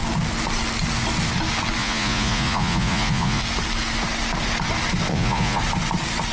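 Food searing in a very hot pan, a steady sizzle, with a chef's knife knocking irregularly on a wooden cutting board as fresh herbs are rough-chopped.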